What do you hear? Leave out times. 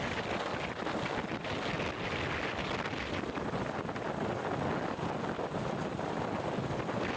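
Mini bike's small single-cylinder engine running while riding, mixed with wind rushing over the helmet camera's microphone.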